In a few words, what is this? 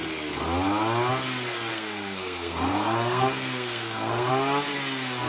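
brush cutter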